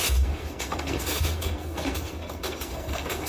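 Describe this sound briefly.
Handling knocks from a duo roller blind being fitted into its headrail brackets by hand.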